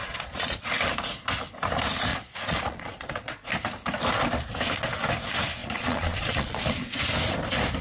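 Crinkly brown packing paper rustling and tearing as a parcel is unwrapped by hand: a dense run of quick, irregular crackles.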